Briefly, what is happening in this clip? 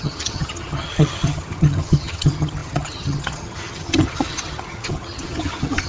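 Close-miked eating by hand: irregular wet clicks and smacks of people chewing, and of fingers mixing and scooping rice and curry.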